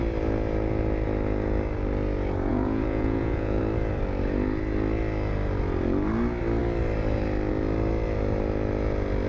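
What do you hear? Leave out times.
Yamaha WR450F supermoto's single-cylinder four-stroke engine pulling steadily through a long wheelie.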